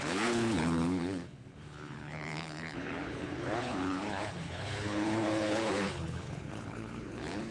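KTM 250 SX-F four-stroke single-cylinder motocross engine revving hard under racing throttle, its pitch repeatedly climbing and dropping. It is loud for the first second and a half, falls off sharply, builds again to a second peak around five to six seconds in, then eases off.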